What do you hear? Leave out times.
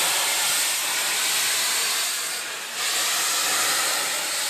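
LNER A4 Pacific steam locomotive 60007 Sir Nigel Gresley venting steam.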